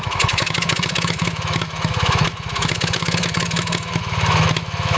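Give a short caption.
1934 Villiers WX11 WBH 2.5 hp, 343cc two-stroke single-cylinder stationary engine running steadily under its centrifugal governor, with a rapid, even exhaust beat.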